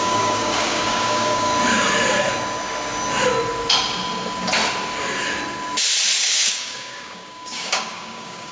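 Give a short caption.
Cincinnati Arrow 500 vertical machining centre working through an automatic tool change.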